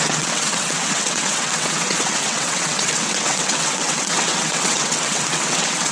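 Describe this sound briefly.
Rain falling on a tent's fabric: a steady, dense hiss of many fine drop ticks.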